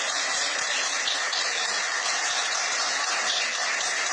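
A small group of people clapping steadily.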